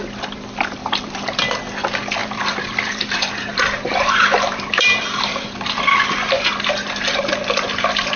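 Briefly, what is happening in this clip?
Beef stock pouring from a carton into a pot of beer, glugging and splashing irregularly as it goes in.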